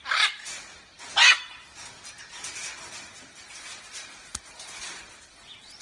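Two short, harsh macaw squawks about a second apart near the start, the second the louder. Later a single sharp click.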